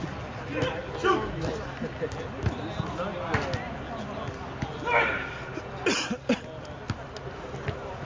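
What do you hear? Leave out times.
Scattered shouts and calls of players during a soccer game, with a few sharp thuds of the soccer ball being struck.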